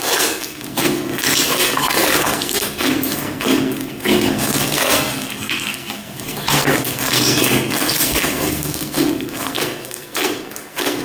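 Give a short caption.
Hands kneading and poking a large lump of slime mixed with clay and floam beads: a dense, irregular run of small sticky pops and crackles as fingers press into the slime and pull out of it.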